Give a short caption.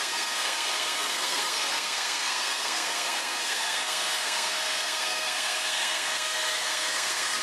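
Electric air blower running steadily: a loud rush of air with a constant high whine over it.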